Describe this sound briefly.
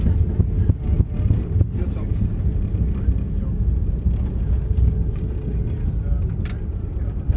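Cockpit noise of a Bombardier Challenger 605 business jet on its landing rollout: a loud, deep rumble from the engines and the runway that sets in suddenly and slowly eases as the jet slows.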